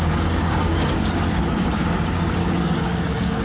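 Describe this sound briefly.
Narrow-gauge diesel locomotive's engine running steadily, heard from inside the driver's cab.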